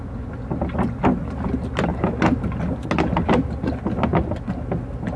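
Sugar syrup glugging out of an upturned plastic bottle as it is poured into a beehive feeder, in a run of irregular gurgles and pops. A steady hum of honey bees runs underneath.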